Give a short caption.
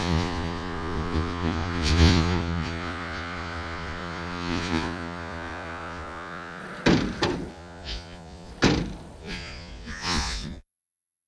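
Highway traffic passing close by, its tyre and engine noise swelling and fading as each vehicle goes past.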